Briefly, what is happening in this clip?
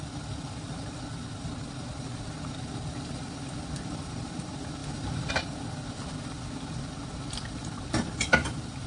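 Battered sweet potato slices deep-frying in hot oil, a steady sizzle and bubble.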